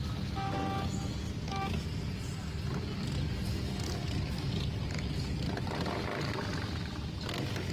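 A procession of Harley-Davidson V-twin touring motorcycles running past one after another at parade pace: a loud, steady low engine sound.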